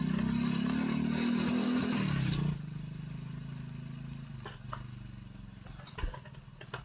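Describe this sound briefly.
Motor scooter engine running under throttle while ridden over a rough dirt track.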